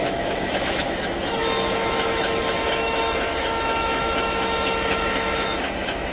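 Passing Indian Railways passenger train, its coach wheels clicking over the rail joints in a steady rhythm of about four clicks a second under a low rumble. A train horn sounds one long, steady multi-tone blast from about one and a half seconds in until nearly six seconds.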